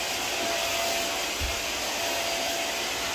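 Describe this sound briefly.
WAP Wapore Up steam vacuum mop running steadily as it vacuums and mops a hard floor: an even rushing suction noise with a constant motor whine on top.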